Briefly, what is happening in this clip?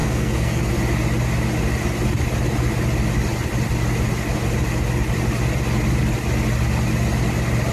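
Domestic cat purring steadily right against the microphone, a continuous low rumble.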